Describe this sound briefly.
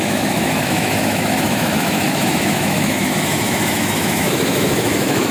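Helicopter running at close range: a loud, steady rush of turbine engine and rotor noise.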